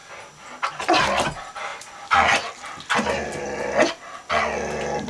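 American Staffordshire terrier mix vocalising four times: two short barks, about one and two and a half seconds in, then two longer, drawn-out low grumbling calls.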